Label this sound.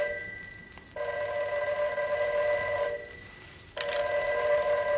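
telephone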